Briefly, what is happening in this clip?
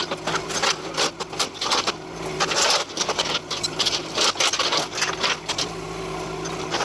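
NT18K mini excavator's small engine running steadily under load, with repeated irregular clattering, crunching and scraping of wooden boards and corrugated sheet metal as the bucket tears into and drags the demolition debris.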